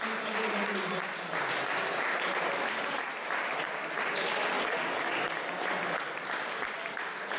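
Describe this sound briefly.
Audience applauding: dense, steady clapping from a concert hall crowd that keeps going without a break.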